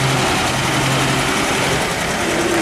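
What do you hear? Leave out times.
Engine of a vintage RAF lorry tractor unit running at low revs as it drives slowly by, towing a long, empty low trailer: a steady low hum with brief dips.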